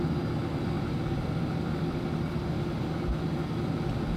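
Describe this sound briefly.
A steady machine hum, a low drone with several steady higher tones, unchanging throughout.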